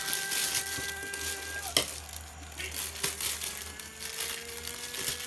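Plastic courier mailer bag crinkling as it is handled and cut open with scissors, with scattered small clicks and one sharper click about one and a half seconds in.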